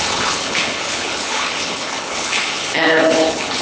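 Steady hiss of falling rain. A brief voice is heard about three seconds in.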